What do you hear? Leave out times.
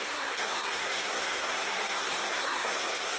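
River water running steadily.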